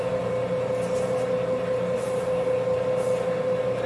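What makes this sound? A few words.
machine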